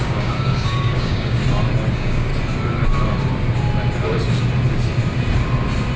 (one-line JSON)
{"title": "Dizheng Rd., Xihu Township - Walking on the street", "date": "2014-01-05 19:45:00", "description": "Walking on the street, In convenience stores, Traffic Sound, Zoom H4n+ Soundman OKM II", "latitude": "23.96", "longitude": "120.48", "altitude": "20", "timezone": "Asia/Taipei"}